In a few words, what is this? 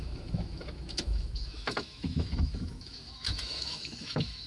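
knocks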